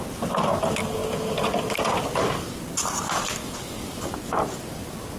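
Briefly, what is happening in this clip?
HP all-in-one inkjet printer feeding out a blank sheet.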